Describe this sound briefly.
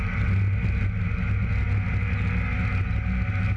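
Citroën Saxo VTS rally car's 1.6-litre 16-valve four-cylinder engine running hard at high revs, heard from inside the cabin.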